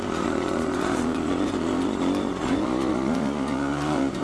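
Honda CRF250R motocross bike's single-cylinder four-stroke engine running under throttle. Its revs rise and fall, with a brief drop about three seconds in and again near the end.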